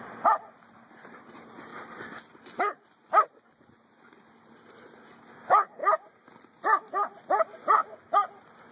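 Dog barking in short, sharp barks: a few single barks, then a quick run of about nine barks from about five and a half seconds in.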